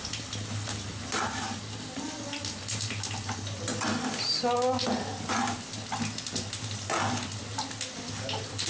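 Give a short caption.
Sauce-coated fried chicken sizzling in a nonstick pan while it is tossed with steel tongs and a slotted spatula. The utensils click and scrape against the pan many times over a steady frying hiss.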